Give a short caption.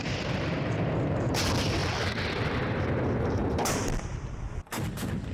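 German 88 mm Flak gun firing, with shells bursting.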